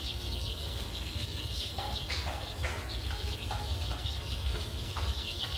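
A large flock of 13-day-old Sonali chicks peeping continuously, many high, short peeps overlapping, over a low steady rumble.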